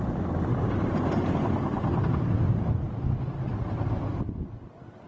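Wooden roller coaster train running along its steel-topped wooden track, a loud steady rumble that drops off sharply about four and a half seconds in.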